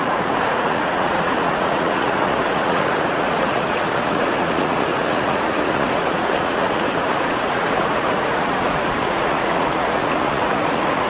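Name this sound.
creek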